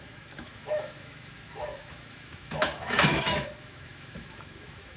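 A stainless steel cooking-pot lid clattering against the pot as it is lifted off with an oven mitt, loudest about three seconds in. Before it come a few short yelps.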